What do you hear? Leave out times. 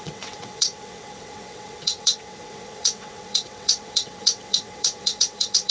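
Small circuit-board relay clicking in and out as its coil is powered by hand from a bench power supply.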